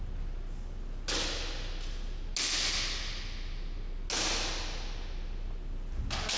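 Bamboo kendo shinai strikes: four sharp cracks about 1.3 to 1.8 seconds apart, each echoing in a bare hall. The last comes with a heavy stamp of a bare foot on the wooden floor, and a long shout (kiai) starts right after it near the end.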